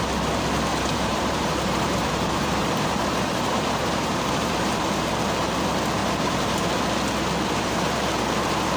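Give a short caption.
Rain falling on a car's windshield and body, heard from inside the cabin of a 2010 Kia Cerato: a steady, even hiss.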